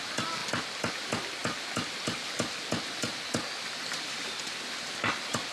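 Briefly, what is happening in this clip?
Knife chopping a pile of leafy greens on a sack spread over packed earth.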